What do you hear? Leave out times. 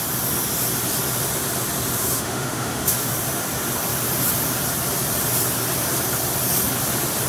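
Air-powered spray gun hissing steadily as it sprays primer, with a steady low hum underneath.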